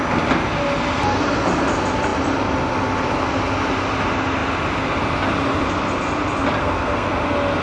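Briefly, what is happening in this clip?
Excavator digging a drainage trench: a steady diesel engine drone, with short hydraulic whines several times.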